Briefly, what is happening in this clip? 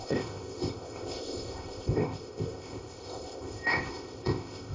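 Wooden pestle knocking and scraping in a mortar as powder and oils are worked into a paste: about six separate clinks at irregular intervals.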